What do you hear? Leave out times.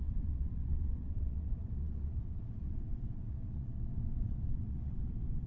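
Steady low rumble of a passenger vehicle's engine and road noise heard inside the cabin on the move.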